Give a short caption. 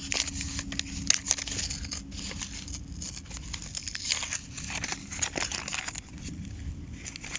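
Plastic lure packaging being torn open and crinkled by hand: a faint, irregular run of crackles and clicks.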